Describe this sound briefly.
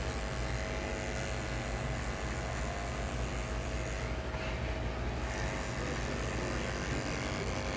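Electric hair clippers running with a steady buzz as they cut close to the scalp for a skin fade.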